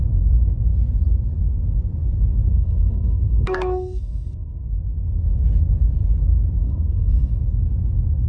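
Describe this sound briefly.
Car in motion heard from inside the cabin: a steady low road-and-engine rumble.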